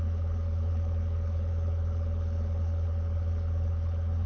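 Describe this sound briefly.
Hydraulic excavator's diesel engine running steadily, a deep even hum with a steady higher whine over it.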